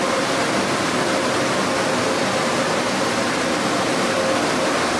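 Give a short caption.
Touch-free car wash's onboard dryer blowing air over a car: a steady rushing of air with a faint, even fan hum.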